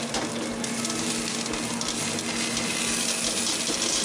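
Hot steak sizzling and crackling on the wire rack and heated pebbles of a freshly opened steam oven, over a steady low hum.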